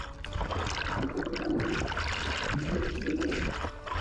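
Rushing white water from a small weir cascade churning close around the microphone, swelling and dipping unevenly as foam washes over it.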